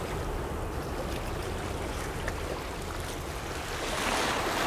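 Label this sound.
sea waves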